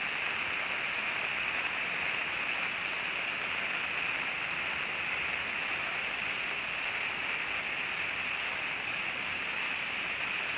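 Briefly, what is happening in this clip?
Steady rain falling on wet pavement.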